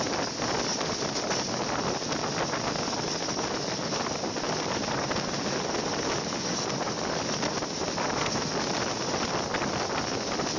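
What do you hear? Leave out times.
Wind rushing past an open window of a moving passenger train, mixed with the running noise of the coaches rolling over the rails.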